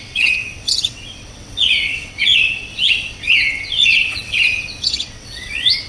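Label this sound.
birds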